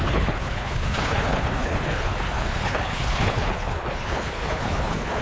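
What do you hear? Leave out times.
Wind buffeting the microphone in a steady low rumble, over water rushing and splashing along the hull of a Sunfish sailboat under way in choppy conditions.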